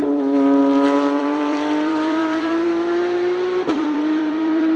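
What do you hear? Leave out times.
Porsche 911 GT3 Cup race car's flat-six engine at high revs, accelerating hard: the pitch climbs in each gear and drops back at several sharp upshifts.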